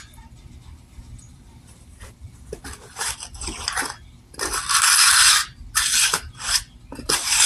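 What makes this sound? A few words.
trowel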